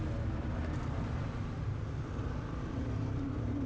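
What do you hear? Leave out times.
Steady low rumble of road traffic, with engines running by.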